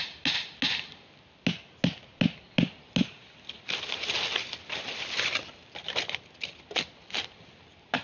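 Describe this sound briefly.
A machete chopping wooden sticks: a long series of sharp chops, mostly in quick runs of two to four.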